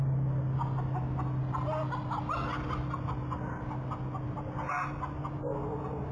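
Chickens clucking in a run of short calls, with one loud squawk about four and a half seconds in, alarm calls with a red fox prowling at the run. A steady low electrical hum runs underneath.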